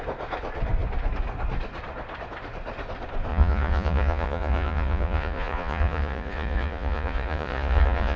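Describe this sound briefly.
Metropolitan Railway E Class No. 1, an 0-4-4 steam tank locomotive, working a train of coaches past.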